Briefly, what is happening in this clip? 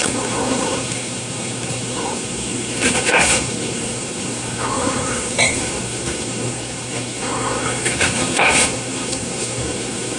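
Hairless kittens mewing.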